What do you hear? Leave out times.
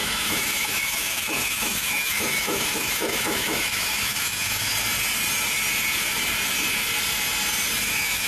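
A steady hiss with a few faint held tones.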